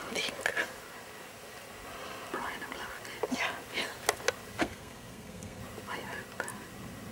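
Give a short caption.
People whispering softly, broken by several sharp clicks.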